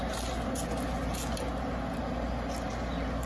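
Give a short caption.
Steady low hum of an idling engine, with a few faint clicks over it.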